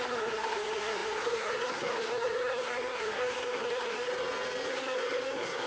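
600cc micro sprint cars' four-cylinder motorcycle engines running at high revs as they race around a dirt oval, a loud, steady high-pitched drone.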